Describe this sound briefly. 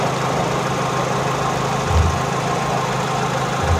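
Steady engine hum of a car idling, with a few faint low bumps now and then.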